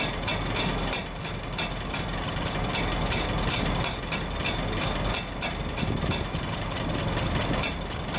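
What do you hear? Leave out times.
Farmall Super H's four-cylinder gasoline engine idling steadily. The hinged rain cap on its chrome exhaust stack flaps in the exhaust and taps against the stack in a rapid, uneven clatter.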